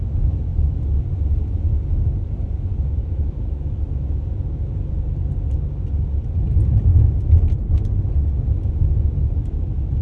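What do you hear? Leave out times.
Delivery van driving: a steady low rumble of engine and road noise, with a few brief knocks and rattles.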